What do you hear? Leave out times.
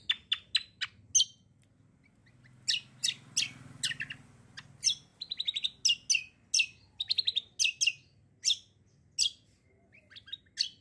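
A caged cucak kombok (kecial kombok) songbird calling in bouts of rapid, sharp, high chirps, with brief pauses between the bouts.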